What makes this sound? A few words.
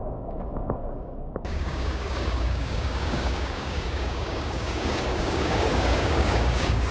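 sea wind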